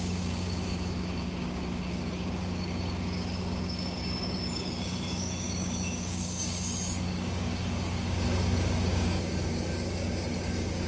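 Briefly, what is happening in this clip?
Diesel locomotive engines running steadily with a deep hum, as a Metrolink commuter train moves alongside.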